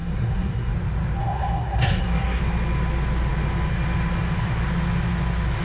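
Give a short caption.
TTC Line 1 Toronto Rocket subway train running through the tunnel, heard from inside the car: a steady low rumble of wheels and traction motors.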